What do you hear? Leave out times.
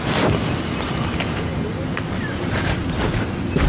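A 52-degree wedge striking a golf ball on a full approach swing.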